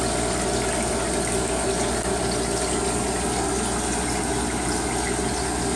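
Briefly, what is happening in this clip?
Aquarium water trickling and bubbling steadily, as from the tank's air-driven filtration, with a steady hum underneath.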